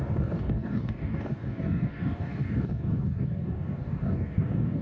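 Wind buffeting the microphone in a loud, uneven low rumble, with a faint steady hum underneath.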